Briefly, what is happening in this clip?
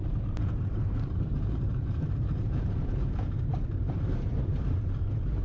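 Small car driving on a rough dirt road, heard from inside the cabin: a loud, steady low rumble of engine and tyres on the uneven surface, with a few light knocks from the car shaking.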